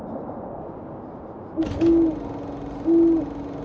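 An owl hooting twice. About two seconds in comes a short note running into a longer held one, and about three seconds in another held note, with a steady low drone starting just before the first hoot.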